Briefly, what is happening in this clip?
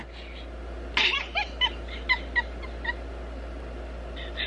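A woman giggling in several bursts of quick, high-pitched laughs, over a steady low hum.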